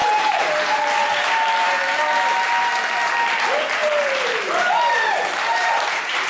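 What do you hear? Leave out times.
Small audience applauding steadily.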